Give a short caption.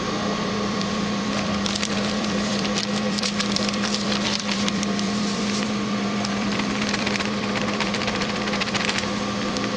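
IKA MF 10 micro fine grinder running steadily with a constant hum while it mills a sample, with scattered ticks and crackles from the material being ground.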